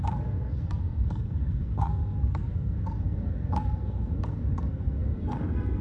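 A short, sharp click-like call repeats about every second and three-quarters, with fainter clicks in between, over a steady low rumble.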